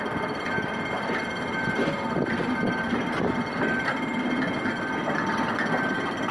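Passenger coaches rolling slowly over a level crossing, a steady rail rumble with wheels knocking over the rail joints, loudest in a few sharp knocks around the middle.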